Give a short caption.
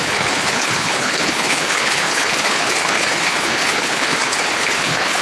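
Rain pattering steadily on rainforest foliage, with many scattered individual drops ticking throughout.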